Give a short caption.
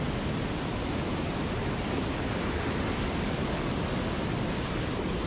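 Rushing water of a mountain stream, a steady loud rush that does not let up.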